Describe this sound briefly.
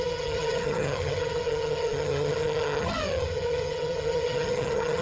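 Five-inch FPV quadcopter's brushless motors and propellers, heard close from the camera on the drone, whining at a steady pitch with a few brief surges.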